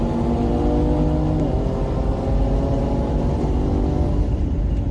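2020 Ford Explorer ST's twin-turbo V6, heard from inside the cabin at full throttle on a quarter-mile pass. Its pitch climbs, dips briefly about one and a half seconds in as it shifts up, and climbs again. Near the end the driver lifts and the engine note fades into road and wind noise.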